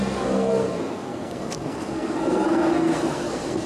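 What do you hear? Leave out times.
Cars and a small kei truck driving over a railway level crossing after the barriers have lifted.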